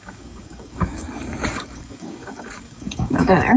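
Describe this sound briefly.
Light metal clicks and clinks of drum-brake shoes and their hardware being fitted by hand on the backing plate.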